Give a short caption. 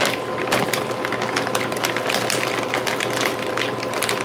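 Metal kitchen tongs and a plastic food bag being handled on a stone counter: rustling and light clicks over a steady hum.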